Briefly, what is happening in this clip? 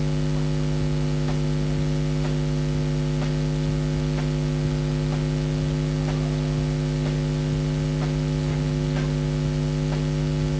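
Steady electrical mains hum, a low buzz with its overtones, unchanging throughout.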